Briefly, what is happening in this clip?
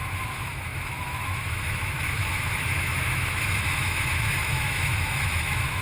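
Wind rushing over the microphone of a camera worn by a paraglider pilot in flight.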